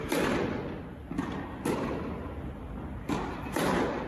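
Tennis racket striking the ball on a serve, twice, about three and a half seconds apart, each crack followed by the echo of an indoor tennis hall. Fainter knocks of the ball landing come between them.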